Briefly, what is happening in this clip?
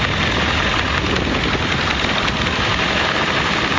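Agusta-Bell AB 412 twin-turbine helicopter in flight.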